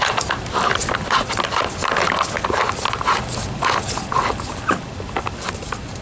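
Irregular plastic clicks and taps from a CAT Machine Maker toy dump truck being handled and a plastic screw being turned into it, dense for the first few seconds and sparser toward the end.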